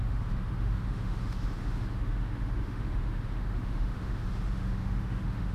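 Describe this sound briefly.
Honda CR-V's 2.0-litre engine, running on LPG, cruising steadily at about 2000 rpm, heard from inside the cabin as a low even hum with tyre and road noise.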